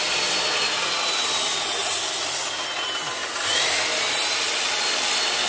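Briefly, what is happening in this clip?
Abrasive cut-off chop saw cutting through metal strips.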